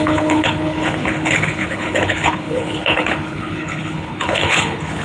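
Light, scattered clicks and rustles of small plastic bottles and screw caps being handled on a table, a handful of separate taps about a second apart.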